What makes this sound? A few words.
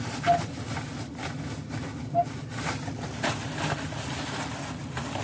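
plastic bag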